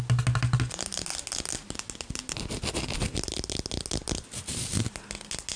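Fingernails tapping, scratching and clicking on hard objects close to a microphone, beginning with a plastic watercolour paint palette. It is a fast, irregular run of small clicks and rustles.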